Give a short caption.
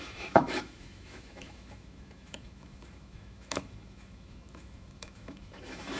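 Carving knife cutting into a wooden carving blank: several separate sharp cuts and snaps as chips come away.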